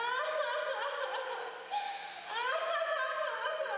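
A loud, high-pitched voice in long, wavering, gliding notes, in two phrases about two and a half seconds apart, most likely the mime act's recorded soundtrack.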